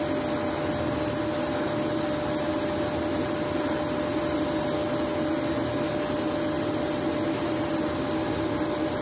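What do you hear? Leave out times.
TIG welding arc burning steadily on steel plate at about 125 amps, the torch carried along by a motorized welding carriage. It is a constant hiss with a thin steady tone running through it.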